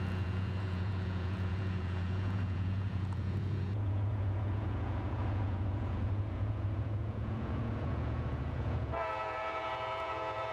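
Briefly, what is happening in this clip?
Loaded ballast hopper cars rolling past close by, with wheel and rail clatter and clicks. After a cut comes a steady low hum from the receding train.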